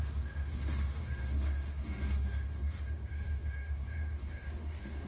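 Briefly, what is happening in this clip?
Loaded coal cars of a freight train rolling past close by: a steady heavy rumble of steel wheels on rail, with scattered clicks as the wheels cross rail joints and a faint steady high-pitched ringing.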